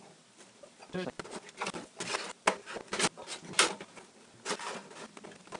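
Repeated sharp metal clicks and knocks as the aluminium optical-drive bay parts of a 2008 Mac Pro are pushed and worked back into place, a lip on the left side not catching at first.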